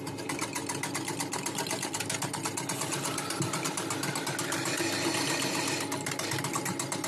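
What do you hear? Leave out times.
Wire whisk beating thick milk pudding (firni) in a stainless steel saucepan, its wires clicking against the pan in a rapid, even rhythm.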